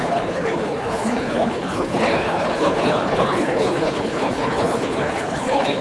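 Indistinct chatter of many people talking at once in a conference hall audience, a steady murmur of overlapping voices with no single speaker standing out.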